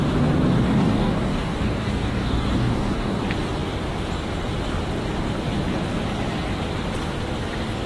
Berlin: Vermessungspunkt Maybachufer / Bürknerstraße - Klangvermessung Kreuzkölln ::: 22.08.2012 ::: 02:41